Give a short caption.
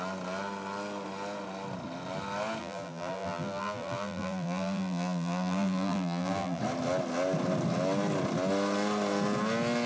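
Radio-controlled aerobatic model airplane's engine and propeller, the pitch rising and falling again and again as it hovers nose-up and manoeuvres low.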